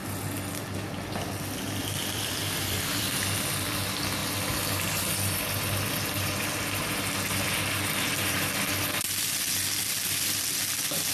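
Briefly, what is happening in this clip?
A marinated beef tenderloin steak sizzling as it sears in oil on a grill pan.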